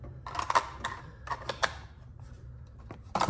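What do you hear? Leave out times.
Hard tools and gear clattering and knocking as they are picked up and moved around in a cluttered tool chest, in irregular clicks and clunks over a low steady hum.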